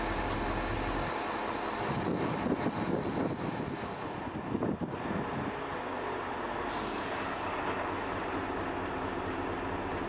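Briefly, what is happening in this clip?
A mobile crane's diesel engine running steadily.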